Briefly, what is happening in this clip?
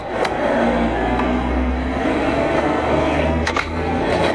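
Motorcycle crash heard through the rider's camera.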